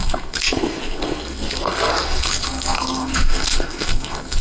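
Close-up eating sounds: wet chewing and mouth clicks, with fingers squelching through rice and lentil daal on a plate. Sharp clicks come throughout, the loudest a little before three and a half seconds in and again near the end.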